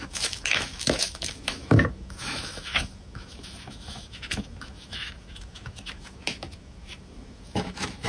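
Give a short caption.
Card stock and patterned paper being handled: scattered rustling and light scraping as a glued paper panel is picked up and pressed into the bottom of a card box.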